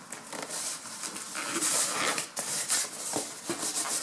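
Upholstery seat cover rustling and crinkling as it is handled and pulled down over a foam motorcycle seat, with a sharp tap a little after three seconds in.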